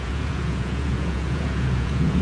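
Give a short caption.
Steady low rumble with a light hiss.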